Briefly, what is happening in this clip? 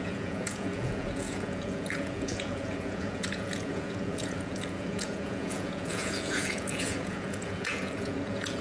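Close-up wet eating sounds of someone chewing braised pig's trotter: scattered lip smacks and sticky clicks.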